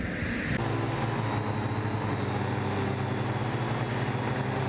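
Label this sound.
drone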